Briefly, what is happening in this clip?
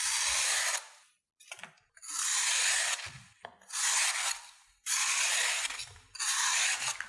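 Blade cutting through packed kinetic sand: a gritty, hissing scrape with each stroke.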